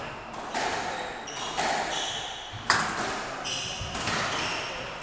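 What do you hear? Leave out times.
Squash rally: the ball cracks off rackets and the court walls in irregular sharp hits.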